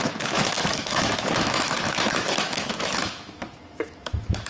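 Foil snack packet crinkling as it is handled and a cheese twist is pulled out. The crinkling stops about three seconds in, leaving a few faint clicks.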